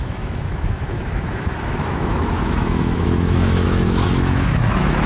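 A motor vehicle drives past on the road, its engine building from about two seconds in, loudest near four seconds, then dropping slightly in pitch as it goes by. Wind rumbles on the microphone.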